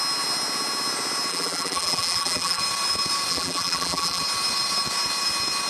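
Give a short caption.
Helicopter running close by: a steady high turbine whine over rotor noise.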